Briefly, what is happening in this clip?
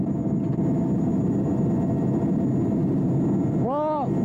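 Steady engine and rotor noise of a military helicopter heard from on board, even and unbroken.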